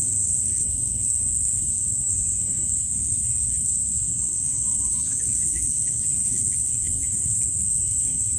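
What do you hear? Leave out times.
A steady, high-pitched drone of insects singing in the trees, with a few faint bird chirps.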